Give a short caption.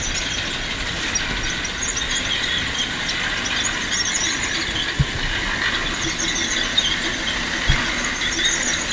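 Grain-cleaning and sorting machines running: a steady, high-pitched mechanical whine and hiss that flickers continuously, with a few faint knocks.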